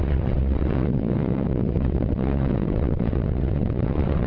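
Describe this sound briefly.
Wind rushing over a body-mounted camera's microphone while descending under an open parachute canopy.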